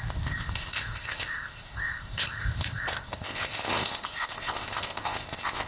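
A heavy cleaver cutting through a large yellowfin tuna, with irregular crunching, scraping and knocks as the blade works through the scaly skin and flesh.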